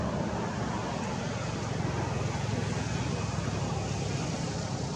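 Steady low rumble with a hiss over it, unchanging, with no distinct calls or knocks.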